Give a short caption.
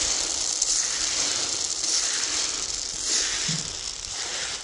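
Dried wild pistachios rattling and rustling as they are swept and rolled by hand across metal trays, in repeated strokes.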